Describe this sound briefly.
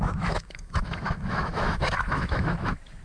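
Choppy lake water sloshing and splashing over an action camera held at the waterline.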